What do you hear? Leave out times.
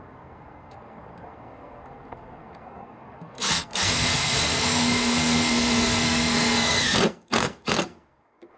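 Cordless drill driving a self-drilling screw through a restrictor stud into an aluminium window frame.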